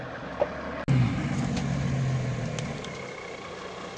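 Off-road 4x4's engine running steadily as it sits in icy water and mud, growing quieter about three seconds in.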